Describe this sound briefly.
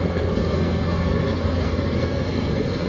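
Kubota DC-105X tracked rice combine harvester's diesel engine running steadily under load while cutting rice, a strong low hum.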